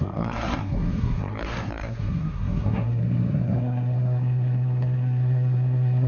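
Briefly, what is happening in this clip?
Isuzu dump truck's diesel engine revving unevenly with a few knocks.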